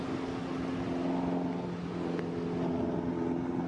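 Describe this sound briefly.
Jet airliner engines running as the aircraft lands and rolls out on a rain-soaked runway, heard through strong wind buffeting the microphone.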